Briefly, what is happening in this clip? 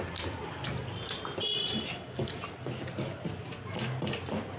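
Eating moong dal khichdi by hand.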